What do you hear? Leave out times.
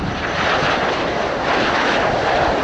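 Twin General Electric F404 turbofan engines of an F/A-18C Hornet on landing approach, passing close.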